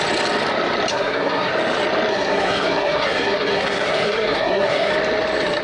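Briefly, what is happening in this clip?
Hand chisel cutting a wooden bed leg spinning on a wood lathe: a continuous scraping of steel on turning wood, with steady, slightly wavering high tones running through it.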